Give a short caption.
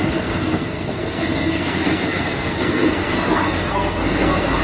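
Amtrak Acela Express trainset passing close by at speed: a steady rush and rumble of its cars and wheels on the rails.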